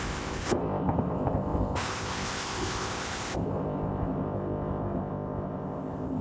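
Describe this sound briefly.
Whitewater of a river rapid rushing steadily, heard across several cut-together shots.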